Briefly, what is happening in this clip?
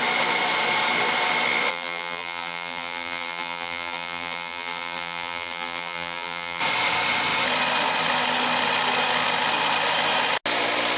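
Mini milling machine running.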